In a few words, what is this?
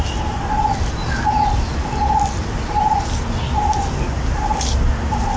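bird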